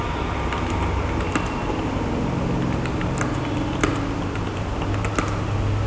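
Computer keyboard keys being typed in short irregular runs: faint clicks over a steady low hum.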